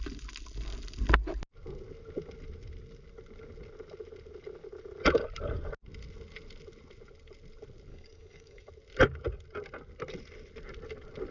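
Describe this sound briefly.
Muffled underwater sound heard through a camera housing: a steady low rumble of moving water, broken by a handful of sharp knocks.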